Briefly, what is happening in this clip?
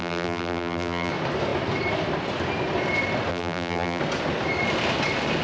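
Miniature ride-on toy train running along its narrow track, its wheels clattering steadily on the rails.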